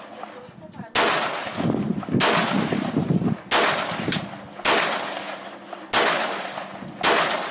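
Ekol Firat Compact traumatic (less-lethal) pistol fired seven times in a steady string, about one shot every second and a quarter, each shot dying away over roughly a second.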